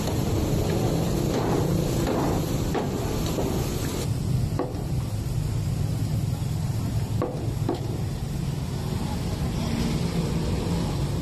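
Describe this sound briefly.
Irregular sharp clacks of metal tongs on a charcoal grill grate over a steady background hum.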